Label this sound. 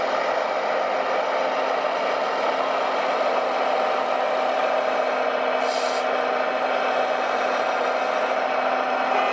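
RC truck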